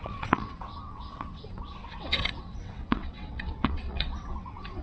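A tennis ball bounced on concrete before a serve, several sharp irregular knocks, the loudest about half a second in. Behind it, a bird repeats short wavering calls.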